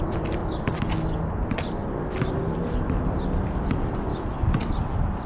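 A basketball bouncing on an asphalt court: a dozen or so sharp, irregularly spaced thuds of the ball being dribbled and caught, over a steady low rumble.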